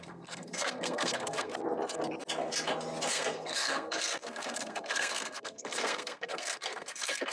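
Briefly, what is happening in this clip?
Socket wrench ratcheting and metal tools clinking and scraping as the bolts holding a truck's crossmember are worked loose, a dense run of short clicks.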